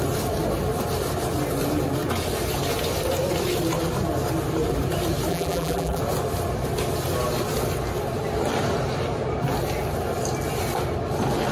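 Wet, soapy fabric being scrubbed and squeezed by hand in a sink, with soft swishes and squelches, over a steady low hum.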